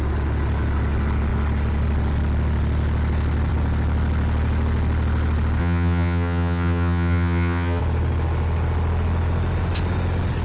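Semi truck's diesel engine running steadily, heard from inside the cab as a loud low drone. About eleven seconds in the engine note drops and then settles lower and a little louder, as at a gear change. A couple of faint clicks come through near the end.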